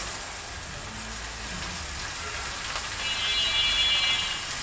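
Low sizzling of pumpkin cubes frying in mustard oil in a kadai as wet, freshly washed gima saag leaves are tipped in. A brief high tone sounds a little after three seconds in.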